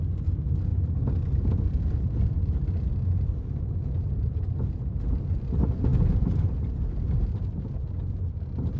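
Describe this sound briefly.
Car driving on a gravel road, heard from inside the cabin: a steady low rumble of tyres and engine, with a few small knocks from the road surface.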